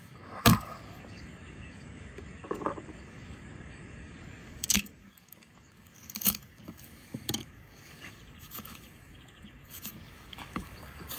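A raw lamb carcass being handled and cut with a knife on a wooden board: sharp knocks and clicks at irregular intervals, the loudest about half a second in, over a steady low background noise.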